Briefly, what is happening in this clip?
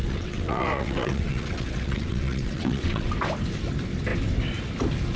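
Water sloshing and pouring over a steady low hum, with scattered light knocks.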